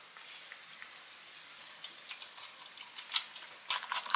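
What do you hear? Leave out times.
A spoon stirring and scraping a thick sauce in a glass mug, making quick runs of clinks and scrapes in two long spells.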